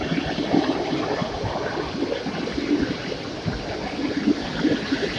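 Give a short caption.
PKP Intercity passenger coaches rolling past on the track as the train pulls out: a steady rumble of wheels on rail with irregular clatter.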